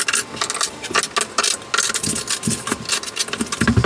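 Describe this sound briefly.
Sped-up clicking and clattering of plastic T-Lock tile-leveling base plates and wedges being set and pushed in between porcelain floor tiles: a dense, rapid run of small plastic clicks and taps with no pause.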